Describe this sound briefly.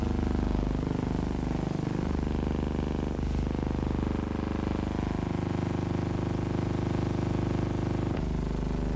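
A steady low hum and buzz of film-transfer noise, with no sound from the scene itself. Its tone shifts abruptly a few times, at each change of shot.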